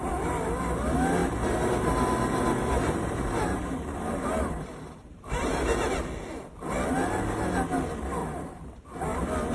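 Motor and gears of a 1:10 scale RC off-road truck whining, the pitch rising and falling as it drives. The sound drops away briefly a few times.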